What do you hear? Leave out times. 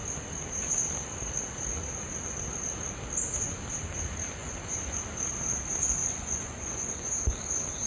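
A steady, high-pitched insect chorus.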